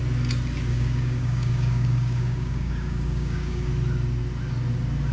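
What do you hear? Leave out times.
Lawn mower engine running steadily in the background as a low, even drone. Scattered light clicks and taps of a metal motorcycle stator and engine cover being handled on a workbench.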